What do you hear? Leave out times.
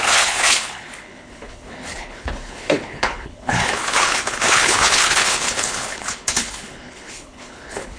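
Greaseproof paper being handled: rustling and crinkling in two spells, with a few light knocks in between.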